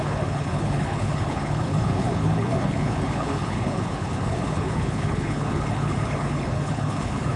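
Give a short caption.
Car engines idling side by side at a street-race start.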